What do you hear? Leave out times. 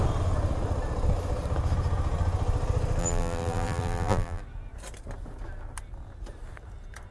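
KTM motorcycle engine running as the bike rolls slowly, with a steady low rumble.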